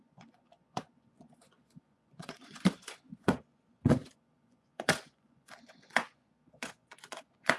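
Metal clip latches and the metal-trimmed frame of a makeup train case clicking and knocking as the case is handled: an irregular run of sharp clicks and thunks, the busiest stretch about two and a half to four and a half seconds in.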